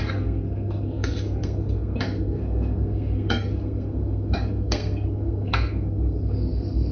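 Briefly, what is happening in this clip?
Fork and spoon clinking and scraping against plates and a bowl, in short irregular clicks, while a meal of dried fish and noodle soup is eaten. A steady low hum sits underneath throughout.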